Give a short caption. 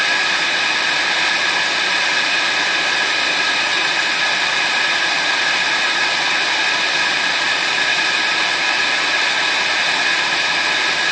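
A steady, even hiss with nothing else standing out.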